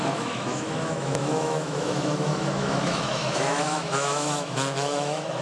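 Engines of several banger racing cars running hard together on the track, their overlapping engine notes rising and falling in pitch as the drivers accelerate and lift off.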